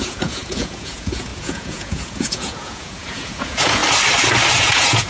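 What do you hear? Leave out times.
Handling sounds of paper craft: faint rustles and small taps as tissue paper is pressed over card.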